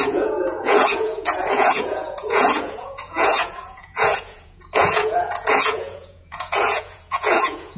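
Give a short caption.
A metal file rasping across the teeth of a steel hand saw as the saw is sharpened.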